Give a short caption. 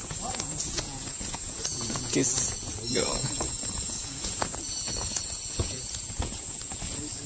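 Footsteps on a wooden plank boardwalk, irregular knocks on the hollow boards, over a steady high-pitched insect drone from the mangrove forest.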